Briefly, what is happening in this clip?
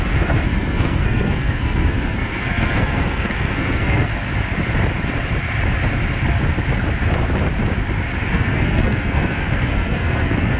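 Wind rushing over a bike-mounted camera's microphone at road-racing speed: a loud, steady rush that barely changes.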